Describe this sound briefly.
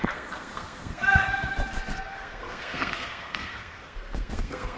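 A basketball bouncing on a hardwood sports-hall floor as it is dribbled from a wheelchair.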